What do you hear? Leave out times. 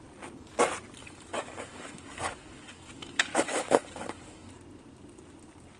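Footsteps and scrambling among dead branches and dry brush: a run of short, irregular crackles and snaps of twigs and bark.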